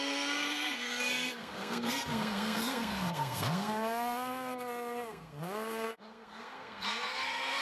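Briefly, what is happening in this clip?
Ford Fiesta S2000 rally car's naturally aspirated two-litre four-cylinder engine at high revs as the car approaches and passes close.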